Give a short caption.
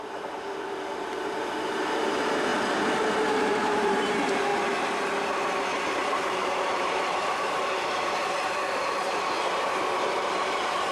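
Passenger train hauled by a WAP7 electric locomotive passing at speed, its wheels running on the rails.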